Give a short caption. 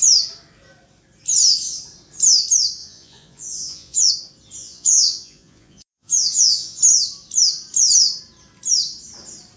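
Female white-eye (pleci) calling loudly.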